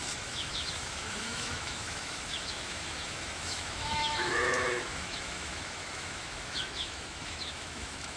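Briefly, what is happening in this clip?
Sheep and lambs bleating now and then, about five separate bleats, over steady low background noise.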